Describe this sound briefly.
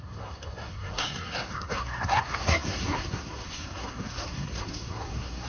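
Dogs moving about close by, panting, with a few faint whines and rustling and steps in grass.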